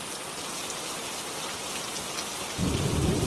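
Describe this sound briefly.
Steady rain falling.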